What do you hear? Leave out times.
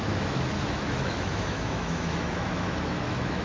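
Street traffic: motor vehicle engines running and passing in a steady urban din.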